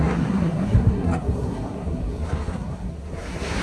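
Wind buffeting the microphone with a low rumble over the soft wash of small waves at the shoreline of a calm bay.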